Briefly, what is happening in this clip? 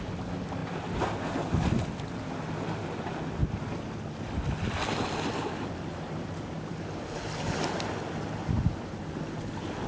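Wind buffeting the microphone over small ocean waves.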